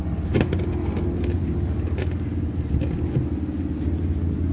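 Steady low background hum with a few faint metallic clicks as a brass valve and black iron pipe fittings are handled and threaded together.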